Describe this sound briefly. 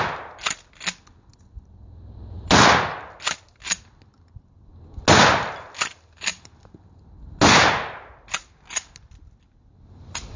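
Mossberg 500 pump-action shotgun firing double-aught buckshot.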